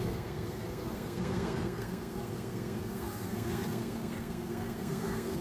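Pork belly strips sizzling on a hot round Korean barbecue grill plate, a steady crackling hiss over a constant low hum.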